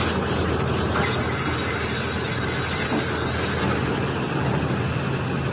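Excavator-mounted vibratory sheet-pile driver running: a steady mechanical noise with a low hum and a high hiss, and the hiss drops away about three and a half seconds in.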